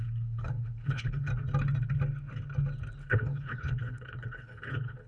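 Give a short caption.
A flock of galahs feeding right up against the microphone: harsh screeching chatter mixed with close pecking, scratching and scuffling.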